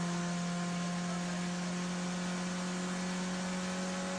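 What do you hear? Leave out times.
Rally car engine heard from inside the cabin, held at high revs in one gear with the pitch climbing slowly as the car gathers speed.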